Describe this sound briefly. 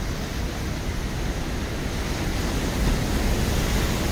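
Steady noise of wind and rough sea surf breaking on a rock seawall, with wind buffeting the microphone and giving a heavy low rumble.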